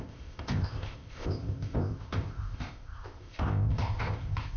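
Repeated metal knocks and clunks, echoing in a steel shipping container, as a truck-cab section is manhandled and knocked against the container and other parts. A loud low rumble sets in suddenly about three and a half seconds in.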